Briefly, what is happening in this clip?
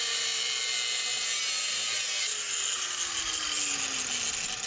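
Angle grinder disc cutting through a stripped stud and its spinning nut on a Dana 44 front spindle, the metal hissing and screeching under the disc.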